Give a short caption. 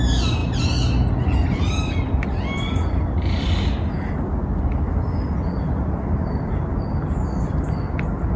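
Birds calling over a steady low rumble: a string of thin, high chirps.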